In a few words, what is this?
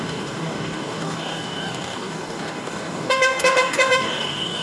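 truck horn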